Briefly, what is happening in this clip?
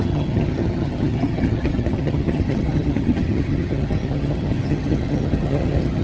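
Freight train cars (boxcars, lumber flatcars and tank cars) rolling past close by, a steady noise of steel wheels running on the rails that holds at the same level throughout.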